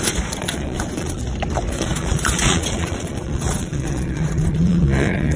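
Handling noise from digging through dry leaf litter for old glass bottles: scattered small clicks and knocks, one sharper knock about two seconds in. A low steady hum comes in over the last two seconds.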